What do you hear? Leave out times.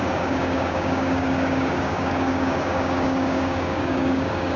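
Steady machinery drone with a pulsing low engine hum, as of diesel construction equipment running.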